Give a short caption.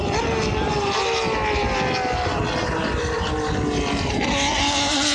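Turismo Carretera race cars running past on the track, their inline-six engines at high revs. Several engine notes slide slowly in pitch as the cars go by.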